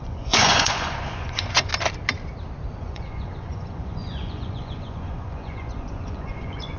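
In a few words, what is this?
air rifle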